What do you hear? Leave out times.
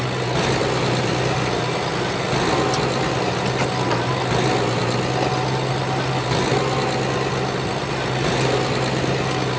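Komatsu crawler bulldozer's diesel engine running steadily under work.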